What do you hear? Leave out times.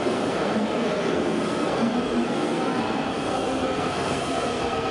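Kawasaki 7000-series subway trains in an underground station: one pulls out and the next rolls in along the platform and brakes to a stop.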